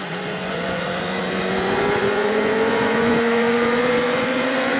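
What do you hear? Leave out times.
Sport bike engine under way, its pitch rising and falling with the throttle over steady wind rush; it revs hardest.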